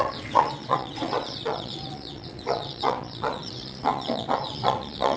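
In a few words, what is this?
chicken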